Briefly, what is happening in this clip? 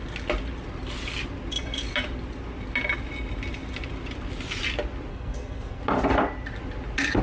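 Kitchen handling sounds: rolled oats scooped with a plastic measuring cup and poured into a plastic food processor bowl, with scattered clicks and knocks of the cup and bowl.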